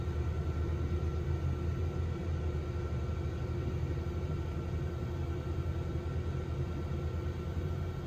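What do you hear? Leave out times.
12 V, 12,000 BTU DC marine air conditioner running: a steady low hum from the compressor and blower, with a faint, thin high whine over it.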